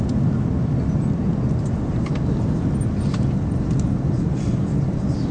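Steady low rumble inside the cabin of a JR L0 series maglev running levitated through a tunnel at about 330 km/h, slowing gently.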